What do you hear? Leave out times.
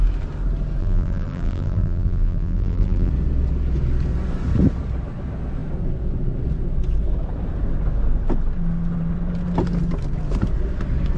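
Vehicle engine and road rumble while driving, steady and low, with a few light knocks and rattles.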